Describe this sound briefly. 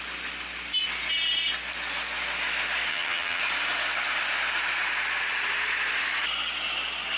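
Steady outdoor street ambience noise.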